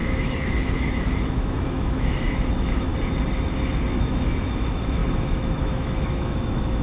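Steady low rumble with a constant machinery hum.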